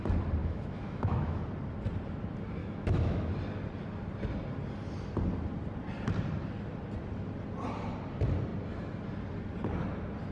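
Athletic shoes thudding on a padded plyo box and a wooden floor during repeated box step-ups, a thud about every second or two.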